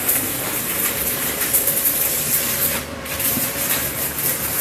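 Steady crackling hiss of electric arc welding, over a low steady hum.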